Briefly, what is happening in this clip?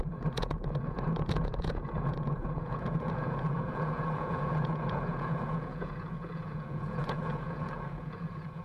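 Fat bike rolling over snow, picked up by a camera mounted on the bike: a loud steady hum and rumble from the wide tyres and frame, with scattered knocks and rattles from bumps.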